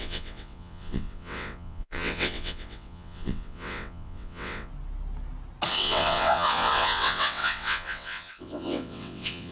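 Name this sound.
water tap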